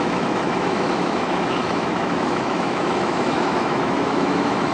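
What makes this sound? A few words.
ship engine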